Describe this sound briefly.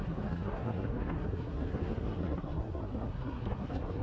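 Wind buffeting the microphone on a moving Honda Navi scooter, over the steady running of its small single-cylinder engine, whose pitch rises and falls faintly in places.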